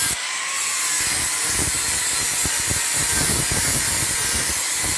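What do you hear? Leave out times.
Electric angle grinder with an abrasive disc running continuously and grinding a steel blade's edge, its whine wavering as the disc is pressed onto the metal and eased off.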